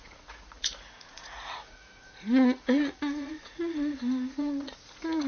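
A woman humming a short run of held notes that step up and down, starting about halfway through; before that it is quiet apart from a faint click.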